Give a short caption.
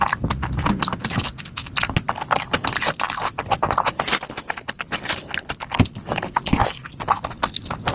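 Close-miked chewing of mutton and rice eaten by hand: wet, mouthy mastication with frequent sharp clicks and crunches in a quick, irregular stream.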